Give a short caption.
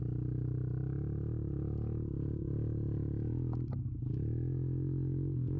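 Kawasaki KLX110 pit bike's small single-cylinder four-stroke engine running under throttle while riding a dirt trail.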